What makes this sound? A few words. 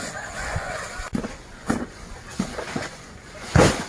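banana trunk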